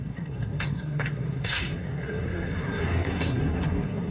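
A handful of sharp metallic clinks from a steel wrench knocking against the steel drill pipe and its clamp as a joint of a manual well-boring pipe string is worked. Under them an engine runs steadily.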